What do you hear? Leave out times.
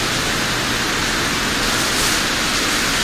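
Steady rain falling on trees: an even, unbroken hiss.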